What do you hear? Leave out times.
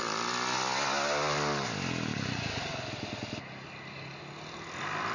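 A 2004 Husaberg 450 dirt bike's single-cylinder four-stroke engine being ridden, its revs repeatedly rising and falling as the rider works the throttle.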